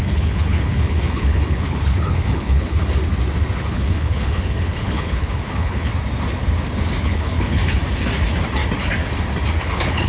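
Freight cars of a slow-moving freight train rolling past close by: a steady low rumble of steel wheels on rail. A few sharp clicks and knocks come through, most of them between about seven and a half and nine and a half seconds in.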